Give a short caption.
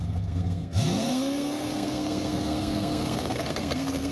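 Drag-racing Camaro's engine idling at the starting line.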